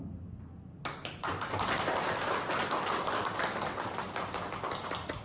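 The last piano chord dies away, then a small group claps for about five seconds, thinning out to a few last claps near the end.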